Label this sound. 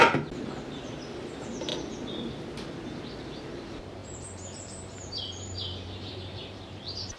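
ratchet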